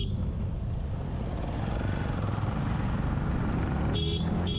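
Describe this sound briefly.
Yamaha R15's 155 cc single-cylinder engine running under way, its pitch rising and falling again and again with throttle and gear changes, over a steady rush of wind and road noise.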